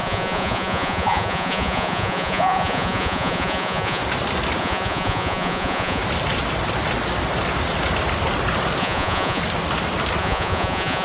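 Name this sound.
rain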